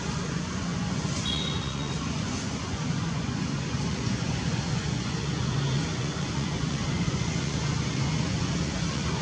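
Steady outdoor background noise with a low hum, and a brief high tone about one and a half seconds in.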